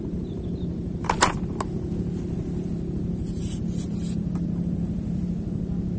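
A steady low hum under a thin, steady high insect drone, broken by a sharp click about one and a half seconds in, a fainter one just after, and brief rustling around four seconds in from handling of the fishing gear.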